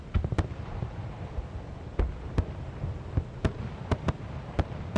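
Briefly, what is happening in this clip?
Fireworks exploding in a rapid, irregular series of sharp bangs over a steady rushing background.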